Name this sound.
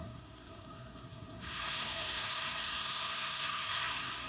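sizzling pan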